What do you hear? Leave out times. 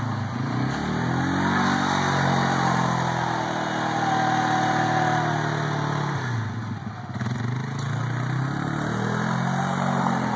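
ATV engine driving past several times, its pitch rising and falling as it speeds up, passes and pulls away.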